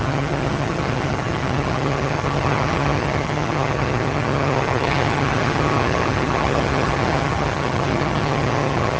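Bombardier Innovia Monorail 300 train running past on its concrete guideway beam: a steady rushing noise from its rubber tyres with a faint steady hum.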